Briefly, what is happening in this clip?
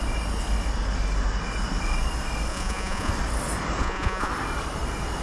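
Steady rumble of vehicle traffic on a city street.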